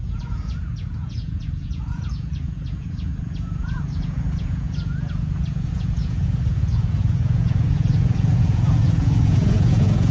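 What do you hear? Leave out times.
Short bird chirps over a low rumble.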